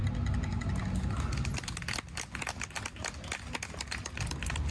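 Outdoor ambience: a steady low rumble with a dense run of sharp clicks and crackles from about a second and a half to four and a half seconds in.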